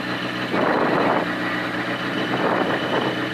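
Peugeot 106 rally car's four-cylinder engine idling steadily, heard from inside the cabin, with a couple of brief hissing noises over it.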